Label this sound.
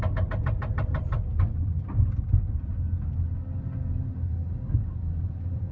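hydraulic breaker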